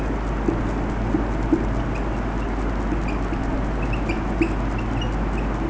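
Felt-tip marker writing on a whiteboard, giving many short, faint squeaks over a low steady hum.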